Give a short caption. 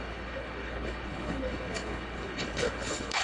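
Scissors cutting into a cardboard cereal box and prying its flaps open: scattered light clicks, snips and cardboard rustling.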